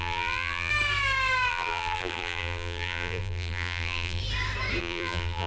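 A high voice holds one long drawn-out call, its pitch rising and then falling, while a mesh hand net works the pond water. A sharp splash comes about two seconds in.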